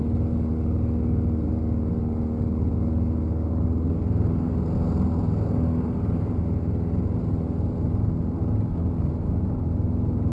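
Small boat outboard motor running steadily under way, with water rushing along the hull. The owner feels it is not moving the boat as fast as it ought to, as if it has only one gear.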